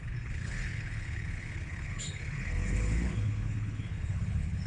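Street traffic: motor vehicle engines running as a steady low rumble, growing louder about three seconds in as a vehicle passes close by.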